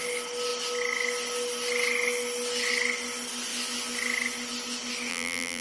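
A chorus of animal calls: a short chirp repeating about once a second over a fast, pulsing low drone and a faint hiss. A low rumble starts near the end.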